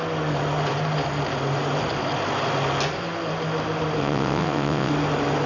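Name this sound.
immersion blender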